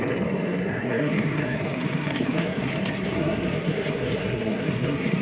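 Jet airliner cabin noise while taxiing: the steady rumble and hiss of the engines at ground idle and the cabin air, with two steady whining tones held throughout.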